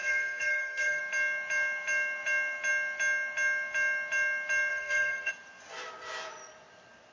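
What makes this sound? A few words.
crossing bell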